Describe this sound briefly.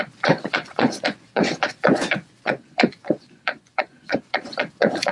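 Lathe cutting a 1/8-40 Whitworth thread on a thin rod with a button die in a die holder.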